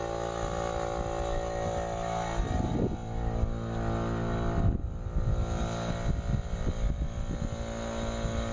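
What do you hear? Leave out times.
Craftsman 1.5 hp 3-gallon air compressor running steadily, its motor and pump loud as they build tank pressure toward the cut-off, around 120 psi.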